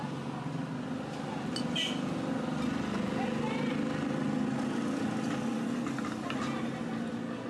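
A motor vehicle's engine running close by, a low steady hum that grows louder through the middle and eases off near the end, with a sharp click about one and a half seconds in.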